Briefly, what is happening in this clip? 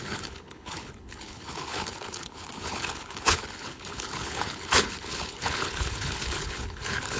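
Plastic mailer bag crinkling and rustling as it is handled and pulled open by hand, with a few sharper crackles.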